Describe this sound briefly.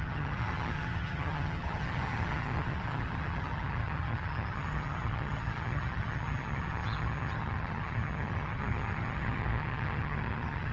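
City street traffic.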